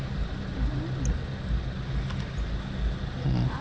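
A steady low mechanical hum, such as a running motor makes, with faint voices briefly about a second in and again near the end.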